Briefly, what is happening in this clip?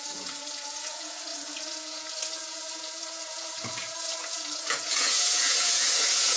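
Onion-tomato masala sizzling in hot oil in an aluminium pressure cooker as it is stirred with a steel ladle.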